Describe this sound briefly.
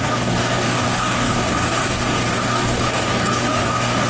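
Aquarium air pump running a set of sponge filters: a steady low hum with an even hiss of air and water, unchanging throughout.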